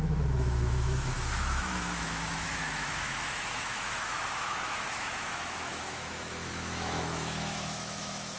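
A motor vehicle going by, its engine sound dropping in pitch and fading about one and a half seconds in. A steady hiss, like tyres on a wet road, is left behind and slowly dies away.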